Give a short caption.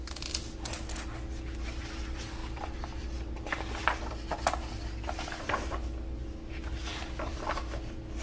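Pages of a large hardcover book turned by hand.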